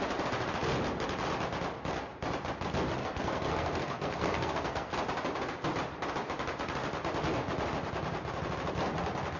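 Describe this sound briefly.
A batteria, a long chain of ground firecrackers, going off in a continuous rapid string of loud bangs.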